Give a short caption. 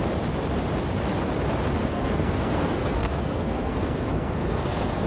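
Steady, heavy wind rush buffeting the microphone, mixed with the road noise of a vehicle travelling at speed.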